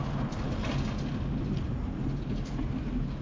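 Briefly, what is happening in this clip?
Steady low rumble of a moving vehicle.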